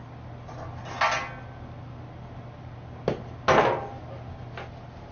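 Sheet-steel cabinet panels being pulled apart and handled: a scrape about one and a half seconds in, a sharp click and then the loudest clatter a little past halfway, and one more click near the end.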